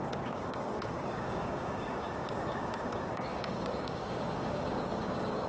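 Woodpecker pecking at a wooden utility pole: a series of single, sharp taps spaced unevenly rather than a fast drumroll, bunched near the start and again in the middle, over a steady background rush.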